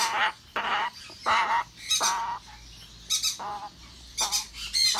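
A young African grey parrot squawks over and over while it is held down and its crop is handled: about eight short, loud calls, each under half a second, spaced roughly half a second to a second apart.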